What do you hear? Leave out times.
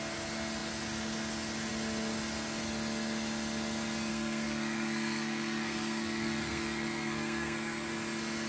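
Pressure washer running steadily, its motor humming under the hiss of the water jet as the lance sprays into an inflatable paddling pool.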